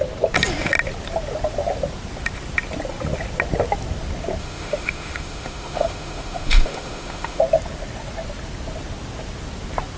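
A few sharp knocks and clicks, the loudest about six and a half seconds in, with faint rubbing and scraping between them: the GoPro camera and its housing being knocked and handled.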